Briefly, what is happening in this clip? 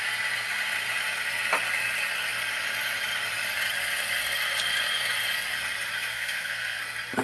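Electric 64 mm flat-burr coffee grinder fitted with high-uniformity (HU) burrs grinding a dose of espresso beans.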